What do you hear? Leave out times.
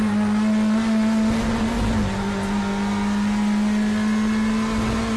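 Chevrolet BTCC touring car's engine heard from inside the cockpit, pulling hard under full throttle. The engine note climbs.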